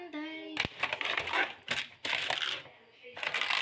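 Plastic refill pouches and bottles of dishwashing liquid crinkling and knocking together as a hand rummages through them on a cabinet shelf, in three noisy bouts with sharp clicks.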